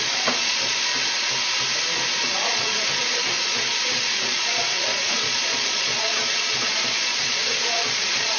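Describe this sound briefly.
Moore No. 3 jig grinder running, its high-speed grinding head giving a steady high-pitched hiss with faint constant tones underneath.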